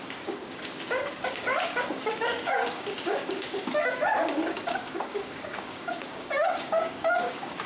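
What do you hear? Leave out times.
A litter of 24-day-old border collie puppies giving many short, high squeaks and whimpers as they eat together, coming in overlapping clusters.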